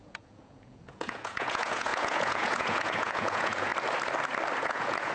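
Audience applause breaking out suddenly about a second in and carrying on steadily, after one brief sharp sound just before it.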